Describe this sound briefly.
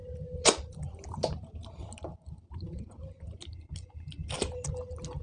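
Close-miked wet chewing and lip-smacking as mouthfuls of rice and curry are eaten by hand, with many short clicks and smacks.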